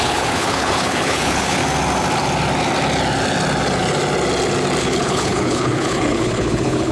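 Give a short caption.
North American Rockwell OV-10 Bronco's twin Garrett T76 turboprop engines idling on the ground with a steady drone.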